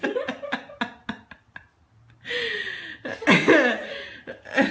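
Quick knocks and scuffling for about two seconds, then loud bursts of laughter.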